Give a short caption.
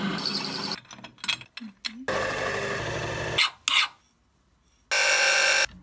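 A milling machine cutting aluminium in three short runs, each a noisy cutting sound with a steady whine that starts and stops abruptly. A sharp click comes just before the first run, and the last run is the shortest and has the highest whine.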